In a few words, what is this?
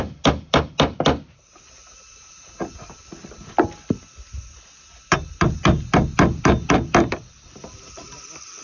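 hammer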